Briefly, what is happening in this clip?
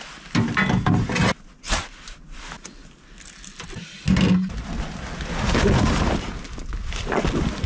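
Rustling and scuffing of clothing and a tarp floor as snow-caked winter boots are pulled off.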